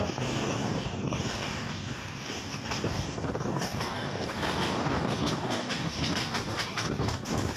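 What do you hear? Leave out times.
Passenger train running at speed, heard from an open carriage window.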